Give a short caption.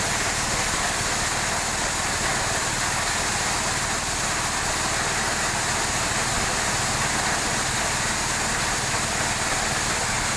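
Engine-driven corn sheller running steadily: a small stationary engine with the threshing drum turning, under a continuous hiss of shelled corn kernels pouring out.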